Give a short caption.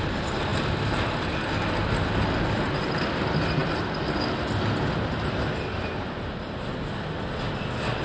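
1925 Märklin tinplate O-gauge toy trains running on tinplate track: a steady clattering rattle of wheels and wagons on the rails.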